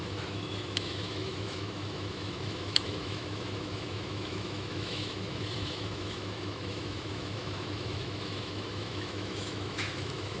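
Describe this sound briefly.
Steady low room hum, with a few faint scratches of a pencil drawn along a plastic ruler on paper and two small clicks of the drawing instruments.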